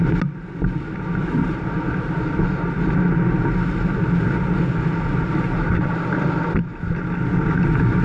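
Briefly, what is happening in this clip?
Blokart land yacht rolling at speed over hard sand. The wheels and frame make a steady rushing rumble, with wind on the microphone and scattered sharp clicks and knocks from bumps, and it grows louder as the cart picks up speed.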